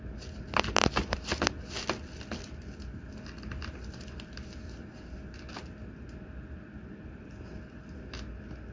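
Fabric cat play tunnel rustling as a cat moves about inside it: a quick run of sharp rustles about a second in, then only a few faint scattered ticks.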